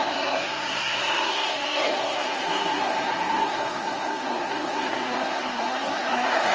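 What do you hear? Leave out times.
Reciprocating saw cutting through the car's sheet-metal floor structure.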